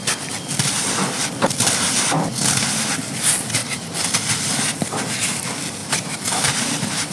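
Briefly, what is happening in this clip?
Dry lumps of black sand crushed and crumbled in the hands: continuous gritty crunching full of small cracks.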